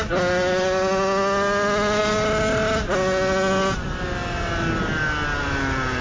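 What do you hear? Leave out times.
Sherco 50cc supermoto's two-stroke engine at low revs with a few brief breaks.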